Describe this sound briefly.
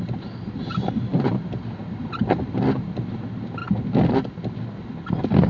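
Car cabin noise while stopped in the rain.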